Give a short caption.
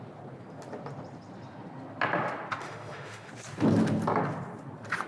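Hands working at a wooden table as an envelope is sealed with sealing wax: a few soft knocks and taps.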